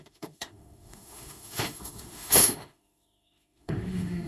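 Handling noise of a plastic folding table and gear being moved: light clicks and knocks, then one loud clatter about two and a half seconds in. The sound cuts out for about a second, then a steady low hum comes in.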